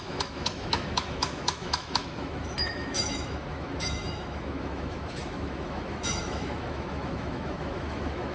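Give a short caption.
Cutter grinder's electric motor and grinding wheel running with a steady hum while a gear-cutting milling cutter is sharpened against the wheel.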